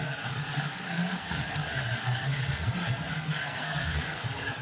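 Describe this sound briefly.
Heat gun running, a steady rush of hot air blown onto a smartphone's front screen.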